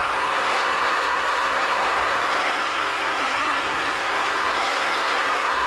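Corded electric drill running steadily at full speed, boring holes into a hardwood board with a 4 mm bit.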